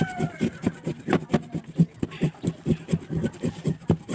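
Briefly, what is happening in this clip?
Serrated kitchen knife shaving a hard block of sangkaka (raw cane-sugar cake) into flakes on a plastic tray.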